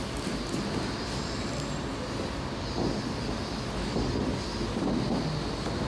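Steady low background noise of a room full of people, with a few soft knocks about three, four and five seconds in.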